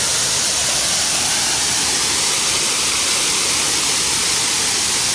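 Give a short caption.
Steady rush of a waterfall's cascading water.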